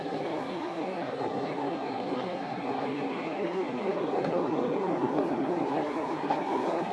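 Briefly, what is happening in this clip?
Interior running noise of a JR Kyushu 305 series electric train, heard in motor car MoHa 305-101, which has Toshiba permanent-magnet synchronous traction motors: a steady rumble of wheels on rail with a few sharp clicks.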